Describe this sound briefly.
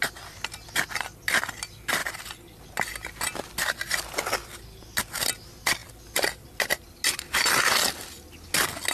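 Metal hand trowel digging into stony, gravelly soil, with rapid, irregular clinks and scrapes as the blade strikes rocks and drags through loose gravel.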